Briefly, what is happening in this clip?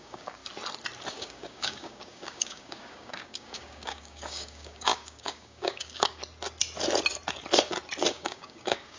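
A person chewing crisp food close to a clip-on microphone, with irregular crunches and bites, starting with a mouthful of green vegetables.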